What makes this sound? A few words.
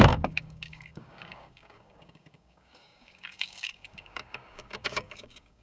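car keys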